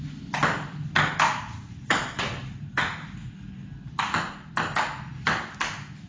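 Table tennis rally: a ping-pong ball clicking off the paddles and bouncing on the table, about two hits a second, with a short break about three seconds in before play picks up again.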